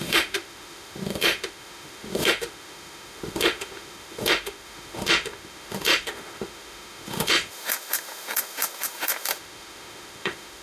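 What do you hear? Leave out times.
Knife blade cutting and shaving strips off a raw carrot, one stroke at a time.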